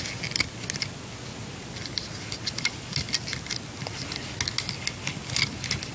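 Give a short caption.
Rubber loom bands being stretched and snapped onto the pegs of a plastic bracelet loom, with fingers tapping the plastic: small sharp clicks and snaps in irregular clusters.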